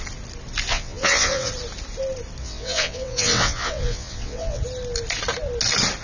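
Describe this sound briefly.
Gritty perlite-rich potting mix being scooped with a small trowel and poured into a plastic flowerpot: about a dozen sharp, irregular scrapes and rattling pours.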